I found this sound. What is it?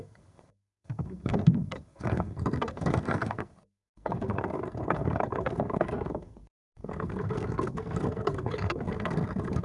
Water and bubbles pressuring through tube
Water being pushed back and forth through a tube interacting with air bubbles to make weird sounds.
For the geeks:
pipe, gurgle, drain, bubbling, thick, stream, water, blood, bubbles, flow, fluid, liquid, tube, gargling, pressure, air